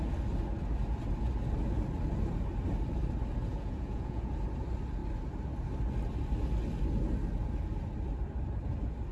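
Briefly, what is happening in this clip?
Steady low road-and-tyre rumble and engine hum heard inside the cabin of a 2021 Porsche Macan S cruising at highway speed.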